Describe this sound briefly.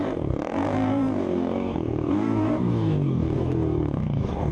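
A 450cc four-stroke sport quad engine under hard riding, its pitch rising and falling again and again as the throttle is opened and closed.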